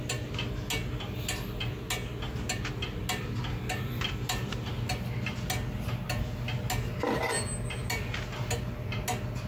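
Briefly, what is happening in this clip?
1930s F.M.S. Mauthe wall clock movement, cleaned and oiled after years unused, ticking steadily and evenly.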